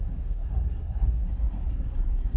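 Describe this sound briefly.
Road noise inside a moving car's cabin: a steady low rumble of tyres and engine while driving at road speed.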